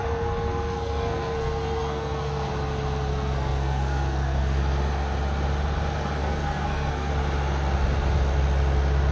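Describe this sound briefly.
Heavy equipment engines running steadily.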